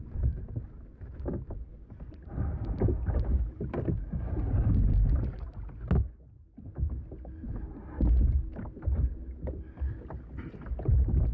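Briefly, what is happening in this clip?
Irregular knocks, thumps and rubbing on a plastic sit-on-top kayak hull as a paddle and gear are handled on it and the paddler climbs aboard, picked up through the hull by a camera mounted on the deck.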